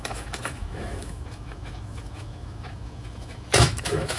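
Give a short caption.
Hard plastic car speaker pod, speaker and grille cover being handled and set down on a workbench: sharp clicks and knocks in short clusters, a long quiet stretch with a few lone ticks.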